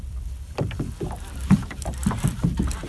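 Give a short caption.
Water lapping and slapping against the hull of a small boat, with wind rumbling on the microphone and scattered clicks and knocks.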